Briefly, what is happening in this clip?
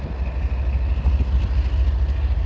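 CSX diesel-electric locomotive approaching slowly, its engine giving a steady deep rumble.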